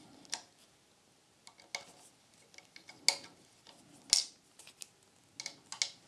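Small sharp metallic clicks and taps of a wrench on the screws of a Celestron focus motor as its mounting screws are tightened down, about seven scattered clicks at irregular intervals.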